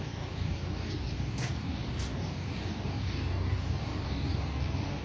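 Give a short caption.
Steady low rumble of outdoor background noise.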